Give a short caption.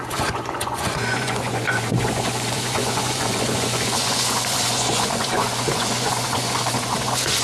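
A stick (immersion) blender motor runs in short bursts in a glass beaker of egg yolks and oil, emulsifying mayonnaise.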